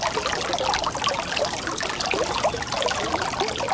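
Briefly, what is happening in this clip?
Brook babbling: steady trickling water with many small gurgles.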